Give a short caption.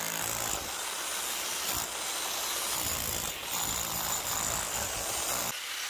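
INGCO electric rotary hammer with a chisel bit hammering into stone blocks.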